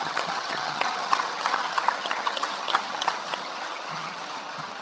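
Audience applauding, the clapping thinning out and fading over the last couple of seconds.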